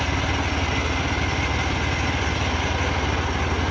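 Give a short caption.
A log sawmill running: a steady, continuous machine drone from the saw and its drive, with a strong low hum and no break or change in pace.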